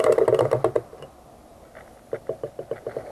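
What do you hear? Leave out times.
Plastic fuel jug and its flexible spout being handled.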